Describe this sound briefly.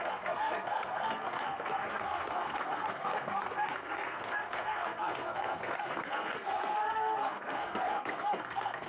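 A crowd cheering and shouting in many overlapping voices, with dense clapping that keeps on steadily.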